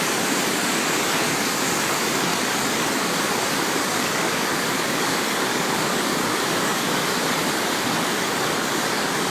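The Rhine Falls: a large waterfall's whitewater rushing as a loud, steady noise.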